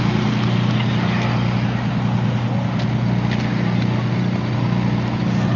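Fire apparatus diesel engine running steadily at the scene, a constant low hum that holds unchanged, with a few faint ticks over it.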